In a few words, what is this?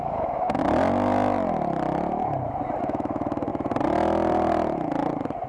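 motorcycle engine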